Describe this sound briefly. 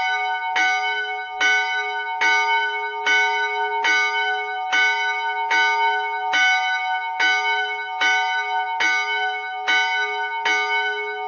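A single 80 kg bronze church bell, cast by Miklós Gombos in 2006, swinging by electric drive on a raised yoke with a falling-type clapper.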